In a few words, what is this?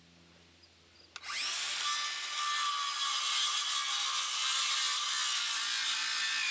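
circular saw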